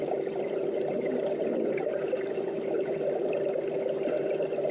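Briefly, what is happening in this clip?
Underwater sound in a swimming pool heard through a submerged camera: a steady watery hiss with a constant low hum and scattered small clicks and crackles.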